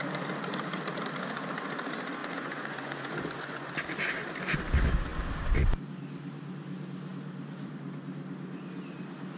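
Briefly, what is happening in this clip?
Sound unit of a 3D-printed Class 59 model diesel locomotive playing a steady diesel engine running sound through its small speaker.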